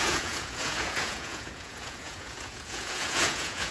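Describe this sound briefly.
Large blue plastic sheet rustling and crackling as it is unfolded, shaken and flapped.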